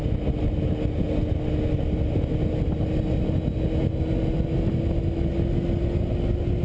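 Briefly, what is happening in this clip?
Kawasaki Z750 inline-four with a Scorpion aftermarket exhaust running at a steady highway cruise, its engine note holding a near-constant pitch under a heavy rush of wind noise.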